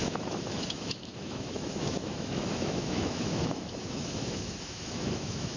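Wind buffeting the microphone: a gusty low rumble that swells and fades over a steady hiss.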